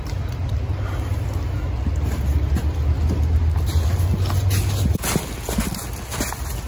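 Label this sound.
footsteps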